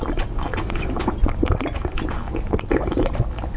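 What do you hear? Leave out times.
Close-miked mukbang eating and drinking sounds: sips and slurps from a glass, wet chewing, and small clicks of a fork on the food and tray.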